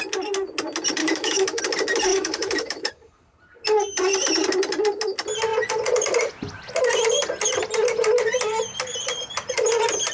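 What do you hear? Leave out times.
Hand-cranked two-speed winch clicking rapidly as its ratchet turns while hoisting a log.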